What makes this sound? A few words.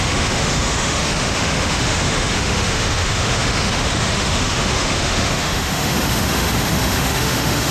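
waterfall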